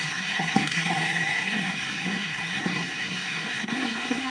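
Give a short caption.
Tap water running steadily into a bathroom washbasin, with a faint steady tone over the rush of water.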